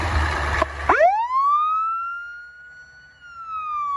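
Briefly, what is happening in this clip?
Ambulance engines running as the vehicles are moved around the lot.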